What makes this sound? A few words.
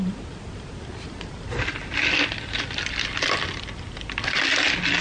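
rustling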